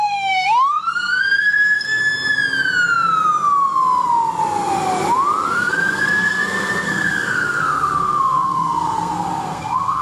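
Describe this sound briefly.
Fire engine siren sounding a slow wail.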